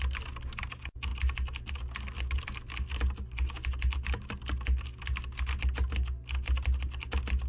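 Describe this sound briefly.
Computer keyboard typing.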